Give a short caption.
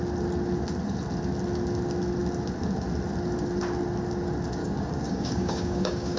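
Egg fried rice being stir-fried in a wok: steady sizzling, with frequent short clicks of the metal ladle striking and scraping the wok, over a steady low hum.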